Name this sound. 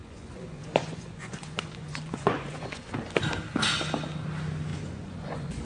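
footsteps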